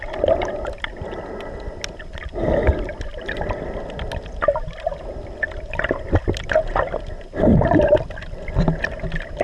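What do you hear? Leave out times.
Muffled underwater sound picked up through a GoPro Hero 3's waterproof housing while snorkeling: water sloshing and gurgling around the camera.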